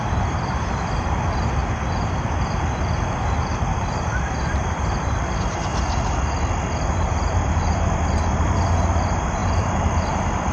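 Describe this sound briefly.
Crickets chirping in a steady chorus, a high trill with an evenly pulsing chirp, over a low steady rumble.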